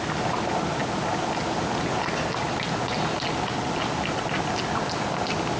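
Two toy poodle puppies chewing and crunching treats: irregular small clicks and crunches over a steady hiss.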